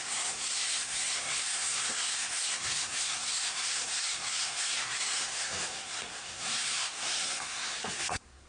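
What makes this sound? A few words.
cloth scrubbing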